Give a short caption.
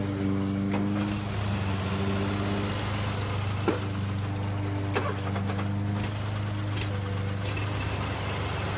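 Husqvarna riding lawn mower's engine running steadily at an even pitch while it is driven, its cutting blades not yet engaged.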